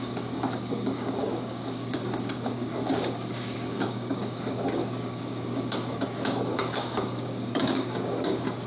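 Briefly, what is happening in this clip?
Frigidaire dishwasher running: the pump motor's steady low hum with water spraying and splashing inside the tub, and light clicks and rattles.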